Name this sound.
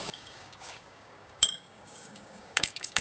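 coolant pump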